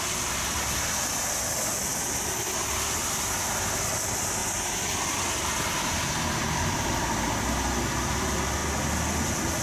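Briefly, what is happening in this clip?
Road traffic in the rain: a light flatbed tow truck and cars drive past, engines running and tyres hissing on the wet road, over a steady high hiss of rain.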